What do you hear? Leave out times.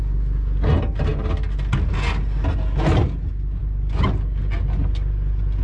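A pickup truck's engine idling steadily, with scrapes and metal knocks as scrap is shifted and loaded into the truck bed.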